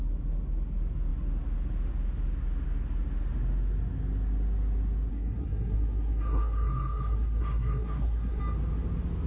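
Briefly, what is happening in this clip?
Steady low engine rumble of a moving vehicle.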